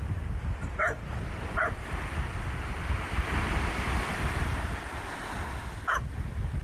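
A Staffordshire bull terrier barking three times: two barks a little under a second apart about half a second in, and one more about five and a half seconds in. Underneath, steady wind rumble on the microphone and small waves washing up the beach, swelling about three and a half seconds in.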